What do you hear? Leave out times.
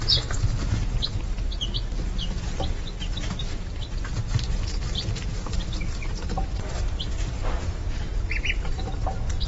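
Baby chicks and ducklings peeping softly in short, scattered chirps over a steady low background rumble.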